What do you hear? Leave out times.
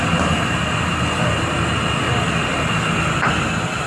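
Steady roar of a gas stove burner under an aluminium pot of boiling chai.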